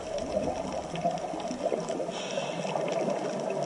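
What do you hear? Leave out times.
Scuba breathing through a regulator underwater.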